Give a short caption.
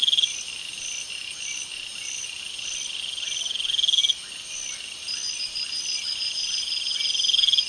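Night woodland sound from a trail camera, played back fast.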